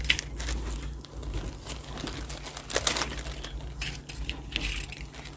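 Thin plastic bags crinkling and rustling as they are handled, with scattered short crackles.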